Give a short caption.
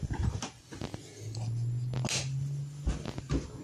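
Handling noises as wet cat food is dished out: scattered clicks and knocks of a fork, a food sachet and a plastic bowl, with several loud, short scraping bursts.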